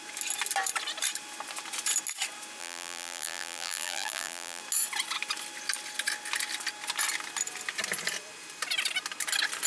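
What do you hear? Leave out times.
Steel pipe rollers clinking and clanking irregularly on a concrete floor as a heavy milling machine is pushed and levered along them.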